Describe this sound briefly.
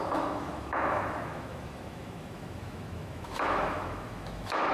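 Kitchen knife chopping down onto a plastic cutting board: about seven separate, irregularly spaced strikes, each a sharp knock with a short ringing tail.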